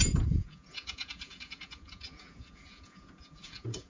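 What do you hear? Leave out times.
Turbocharger parts being handled and fitted together on a plastic parts tray.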